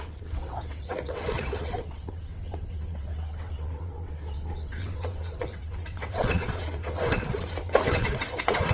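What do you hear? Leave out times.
Scattered metal clanks and knocks from handling a Mikasa MVH-10 plate compactor whose engine won't start.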